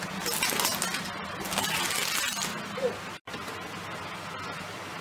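Car tyre rolling over a plastic toy remote-control helicopter, its body and rotor parts cracking and snapping in two crackling spells. The sound drops out for an instant about three and a half seconds in.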